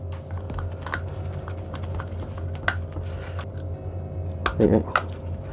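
Scattered light clicks and taps of a screwdriver and wires being handled in a plastic 32 amp commando plug while its terminals are wired, over a low steady hum.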